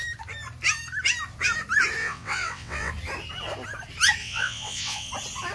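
Puppies whimpering and yelping in quick succession as they crowd at a food bowl, with one longer, drawn-out whine about four seconds in.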